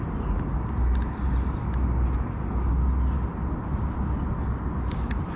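Low steady rumble on an outdoor microphone, with faint handling noise and a few small clicks near the end, as a fixed-spool spinning reel is wound in with a fish on the line.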